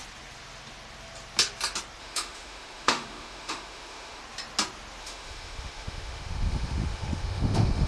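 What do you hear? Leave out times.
Handling noise in a clothes dryer's sheet-metal cabinet.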